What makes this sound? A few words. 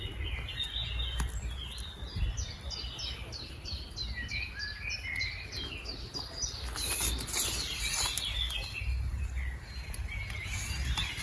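songbird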